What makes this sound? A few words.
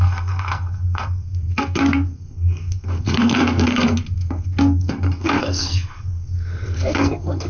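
nut cracking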